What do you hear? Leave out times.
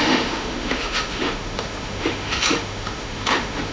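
Close-up crunching and chewing of crisp ripe plantain chips.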